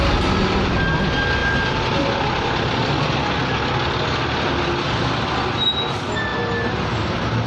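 Slow-moving city traffic heard from a motorcycle: a steady mix of engine and road noise, with a bus running close alongside.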